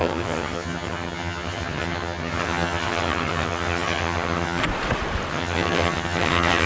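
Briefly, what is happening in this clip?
Ocean surf washing and churning over the jetty rocks, a steady rushing wash. Wind buffets the microphone now and then with short low thumps.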